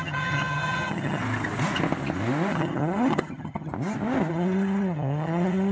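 A horn blast for about the first second, then a rally car's engine revving hard as it accelerates past. The pitch climbs and drops back with each gear change.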